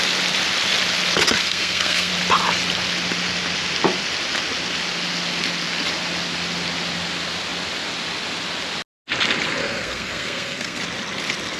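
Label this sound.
frying pan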